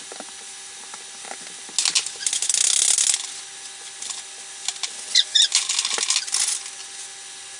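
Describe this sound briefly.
Metal cookie cutters clinking and tapping on a countertop as cookie dough is rolled out and cut: a string of light clicks and knocks.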